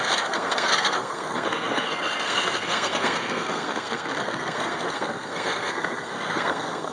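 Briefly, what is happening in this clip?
Polaris ATV engine running while riding on a dirt trail, with wind rushing over the microphone.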